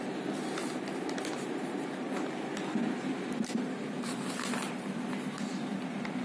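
Paper being handled and shifted on a cloth-covered table, with a few light clicks and taps in the middle, over a steady low hum.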